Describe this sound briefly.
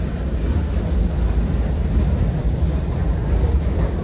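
Steady low rumble of a paddle steamer underway, its paddlewheel churning the water next to the hull and its steam engine running.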